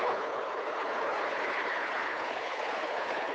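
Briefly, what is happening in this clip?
Amtrak electric passenger trains running through a station at speed: a steady rush of wheels and rail clatter from the passing cars.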